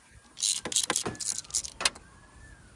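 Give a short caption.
Metal clinks and knocks of hand tools and a scooter's front brake caliper being handled.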